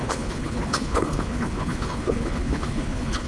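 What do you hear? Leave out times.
Close-miked eating: chewing and slurping glass noodles and braised pork, with scattered wet mouth clicks.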